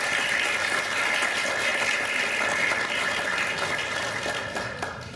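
Audience applauding, a steady dense clapping that thins out about four and a half seconds in.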